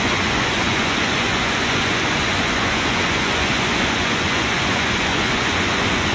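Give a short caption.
Waterfall running: a steady, even rush of falling water.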